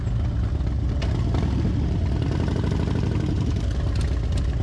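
Harley-Davidson Fat Bob's V-twin engine running steadily while the motorcycle is ridden along.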